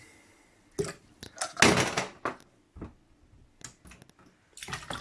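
Stones tipped out of wet paper cups knocking onto a stainless-steel sink, with water spilling. There are several separate knocks and two short noisy spills, the louder one about two seconds in.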